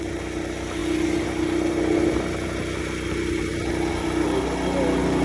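Motorcycle engine running steadily while riding along, with a low rumble underneath.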